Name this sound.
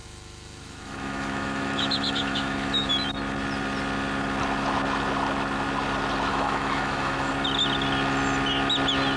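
birds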